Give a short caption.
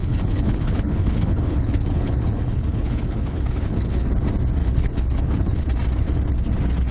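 Steady low rumble of a car driving at speed, heard from inside the cabin: engine and road noise.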